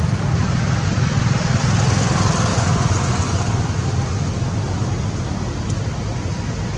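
Steady low rumble of outdoor background noise with a faint hiss above it, no distinct event standing out.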